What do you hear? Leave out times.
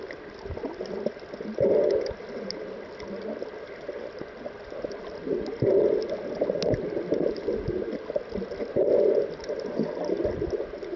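Muffled underwater water noise picked up by a camera below the surface while snorkeling.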